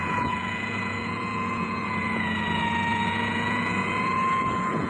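Motor grader's diesel engine running under load with a steady high whine over its low rumble, as the blade pushes through a pile of broken stone.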